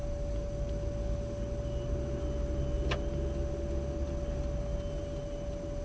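A car driving, with a steady low engine and road rumble. A constant tone runs throughout, and there is a single sharp click about two and a half seconds in.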